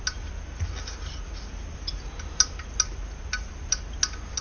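Small sharp metal clicks, irregular at roughly two a second, as the valves of a dismantled Honda GX35 four-stroke engine are worked by hand and snap back onto their seats. The valves appear to be working.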